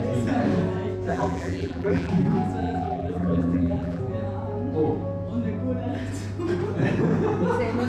Berlin, Hobrecht- / Bürknerstr. - the city, the country & me: bar people
the city, the country & me: november 3, 2011